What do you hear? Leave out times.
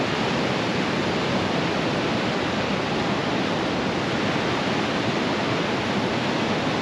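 Niagara River rapids rushing: a steady, unbroken roar of fast white water, with spray thrown up by the strong current.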